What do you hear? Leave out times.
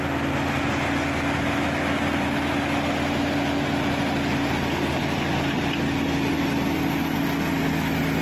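Shantui crawler bulldozer's diesel engine running under load as it pushes a mound of soil with its blade, growing steadily louder as the machine comes closer.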